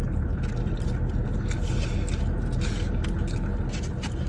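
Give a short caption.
A person chewing and eating, with small clicks and scrapes, over a steady low rumble.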